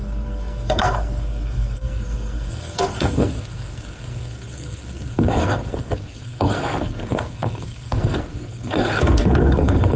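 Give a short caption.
A metal slotted spoon clinks and scrapes against a wok while stirring and lifting jilabis in sugar syrup, with wet sizzling.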